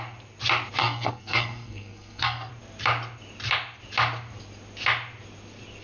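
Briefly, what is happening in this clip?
Kitchen knife cutting through tomatoes and knocking on a wooden chopping board.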